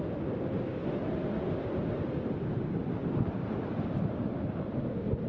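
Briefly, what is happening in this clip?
Wind buffeting the microphone in a dense low rumble, with Atlantic surf breaking on the rocks beneath it.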